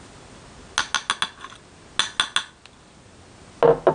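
Metal mesh sieve of cake flour clinking against a stainless steel mixing bowl: a quick run of four sharp clinks, then three more about a second later. A duller double knock follows near the end.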